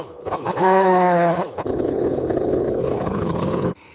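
Two-stroke chainsaw revving high, dropping off twice and climbing back. About two seconds in, the steady note turns into a rougher, noisier sound as the chain cuts into the log under load. The sound stops suddenly at the end.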